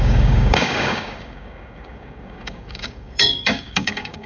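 A single sharp rifle shot about three-quarters of a second in, with a short ringing tail. A steady low rumble cuts off with the shot, and a few faint clicks and knocks follow near the end.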